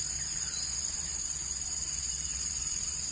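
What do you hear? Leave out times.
Steady high-pitched chorus of insects over a low background rumble.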